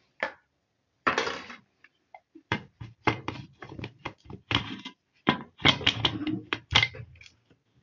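Aluminium pressure cooker lid being set on and fitted into place: a scrape, then a quick run of metal knocks and clanks.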